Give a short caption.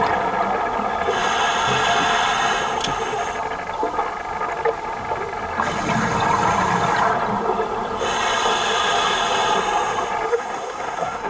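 Scuba diver breathing through a regulator underwater.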